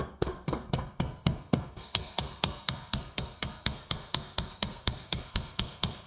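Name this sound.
metal strikes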